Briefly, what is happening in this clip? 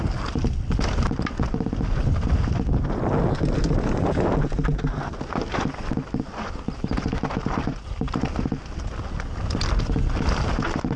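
Mountain bike descending a loose stony trail at speed: tyres crunching over the stones and the bike rattling in a constant irregular clatter, over a steady low rumble.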